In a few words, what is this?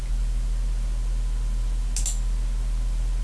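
computer mouse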